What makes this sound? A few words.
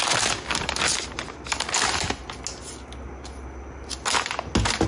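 plastic bag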